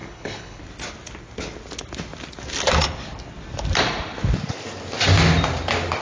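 Soft footsteps on carpet, then the metal push bar of a heavy stairwell door clunking as it is pressed and the door opening. Loud knocks come about two and a half and three and a half seconds in, and a heavier bang about five seconds in.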